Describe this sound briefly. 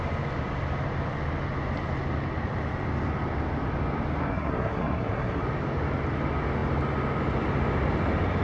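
Diesel engine of a 135 m inland motor cargo ship running at cruising power as it passes close by, a steady low hum that grows louder as the stern draws level.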